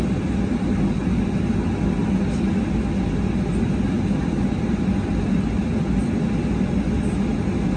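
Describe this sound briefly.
Steady low rumble inside the cabin of a Boeing 737-800 while it taxis, its CFM56 turbofan engines running at taxi power.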